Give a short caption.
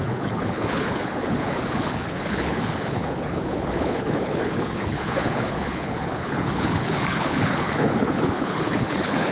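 Strong wind buffeting the camcorder's microphone: a steady rushing noise that swells and eases in gusts, with choppy water washing along the shore.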